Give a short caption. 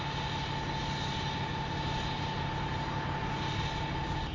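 Steady hum of idling emergency-vehicle engines.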